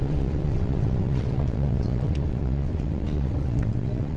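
Steady low rumble of a tour boat's engine, with a few faint clicks.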